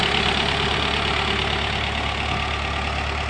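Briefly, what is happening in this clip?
Small farm tractor's diesel engine running under load as it pulls a four-row corn planter, with a steady low firing beat.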